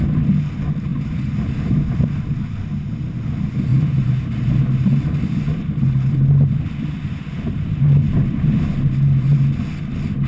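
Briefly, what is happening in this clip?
Toyota Tacoma's engine running hard at speed over dirt, its note wavering up and down with the throttle, under heavy wind buffeting on the hood-mounted camera's microphone.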